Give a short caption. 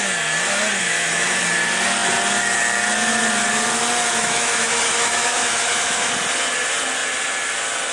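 Ski-Doo MX Z snowmobile engine running hard, its pitch wavering up and down as the throttle is worked through wheelies.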